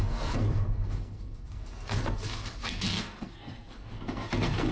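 Rummaging through a dumpster: several separate knocks and clatters of containers and debris being shifted and handled.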